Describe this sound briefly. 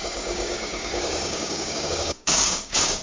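Power drill running steadily as a twist bit bores through a plastic lawn mower console.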